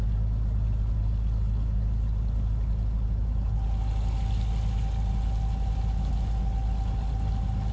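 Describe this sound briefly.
A 40-year-old trawler's inboard engine running steadily under way, a loud deep drone.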